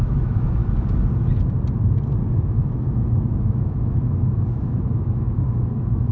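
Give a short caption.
Mini Cooper S R56's 1.6-litre turbo four-cylinder engine heard from inside the cabin while driving, with tyre and road noise underneath.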